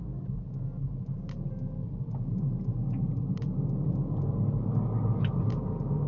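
Toyota Corolla Hybrid accelerating hard from inside the cabin, a low rumble that grows louder about two and a half seconds in. Faint rapid ticks, about four a second, run over it.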